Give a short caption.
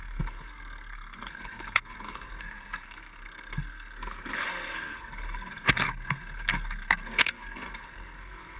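Dirt bike engine revving up and down as it is ridden over a rough trail, with frequent sharp knocks and rattles from bumps.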